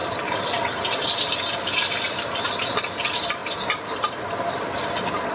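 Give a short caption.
Sliced ginger sizzling and crackling in hot oil in a wok, with a metal spatula scraping the pan now and then. A range hood fan runs steadily underneath.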